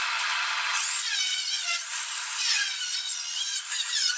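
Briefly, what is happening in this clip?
A power tool cutting and grinding the car's old sheet steel, a high-pitched screech that keeps wavering in pitch, as rusted floor and frame metal is cut out.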